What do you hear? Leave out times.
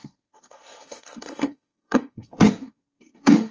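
Cardboard trading-card boxes being lifted, shifted and set down on a table: about a dozen separate knocks and thuds spread unevenly through the stretch, with brief sliding and rustling between them.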